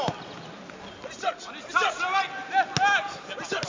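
Footballers' short shouted calls on the pitch, with the ball being kicked: a thud about a third of a second in and a sharper one about three seconds in.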